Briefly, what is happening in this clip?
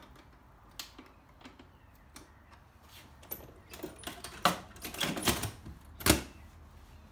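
Handling noises from wiping down a motorcycle with a rag.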